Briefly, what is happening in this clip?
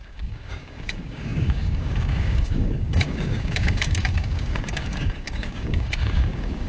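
Mountain bike ridden fast down a gravel bike-park trail: tyres crunching over loose stones, the bike's chain and suspension rattling with frequent sharp knocks, and wind rumbling on the action camera's microphone.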